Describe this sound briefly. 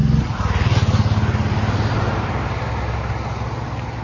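Motor vehicles passing close on a road.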